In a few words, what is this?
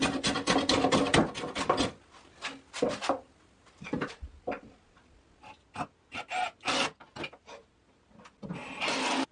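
cordless drill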